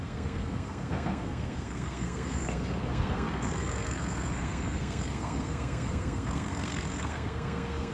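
Heavy diesel earthmoving machinery, tracked excavators and a tipper truck, running in a steady low rumble. A thin high whine comes in twice, and there are a couple of faint knocks.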